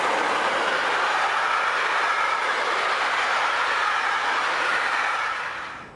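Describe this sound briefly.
Electric-locomotive-hauled passenger train passing close by at speed.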